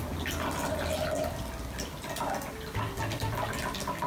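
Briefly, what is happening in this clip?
Shaken cocktail poured from a cocktail shaker into a martini glass: liquid trickling and dripping in an uneven stream.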